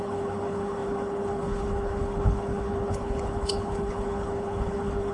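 Steady electrical hum with a few faint clicks: one just after the start and a small cluster about three to three and a half seconds in.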